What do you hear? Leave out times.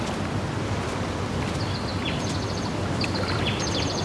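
Outdoor lakeside ambience: a steady low rushing background with small birds chirping and trilling now and then.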